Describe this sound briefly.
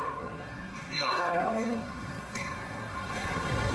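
A Metra commuter train approaches: a level-crossing bell rings steadily.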